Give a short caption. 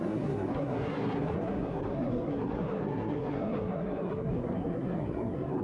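Steady rushing of wind on the microphone together with skis sliding over packed snow, heard by a skier moving downhill.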